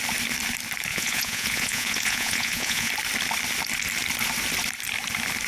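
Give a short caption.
Water gushing and spraying through a dam outlet, with spray and droplets hitting close to the microphone as a dense, steady patter.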